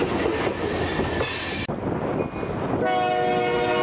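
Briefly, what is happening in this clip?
Freight train tank cars rolling past close by.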